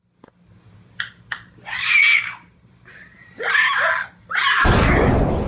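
High-pitched screaming in three bursts after a few faint clicks, the last burst the loudest, starting about four and a half seconds in and fading out slowly.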